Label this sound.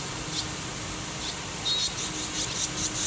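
barn swallow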